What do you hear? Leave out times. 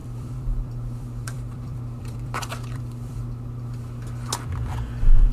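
Trading cards being handled and sorted.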